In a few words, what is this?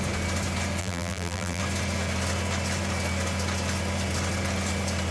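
tractor engine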